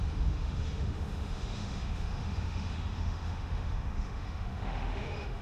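Pontiac Trans Am's 5.7 L LS1 V8 idling with a steady low rumble, heard at the rear of the car near its dual exhaust tips.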